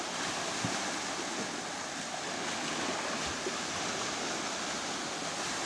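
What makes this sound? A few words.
sea waves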